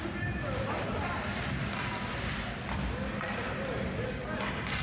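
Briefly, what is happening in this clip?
Indistinct voices of hockey players and spectators in an ice rink during a stoppage in play, over a steady low hum, with a few scattered knocks.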